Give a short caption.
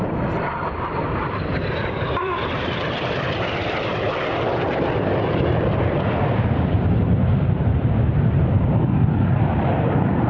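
Red Arrows BAE Hawk T1 jets flying past with a loud, steady rush of jet engine noise.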